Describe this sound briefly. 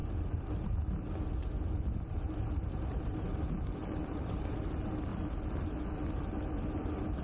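Gravel road bike riding downhill: steady wind rush on the camera microphone over tyre and road rumble, with a steady low hum.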